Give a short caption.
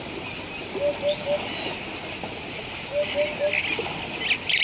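Natural ambience of birds and insects.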